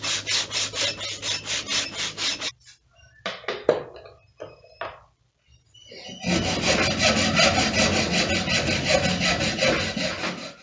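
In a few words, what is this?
hand filing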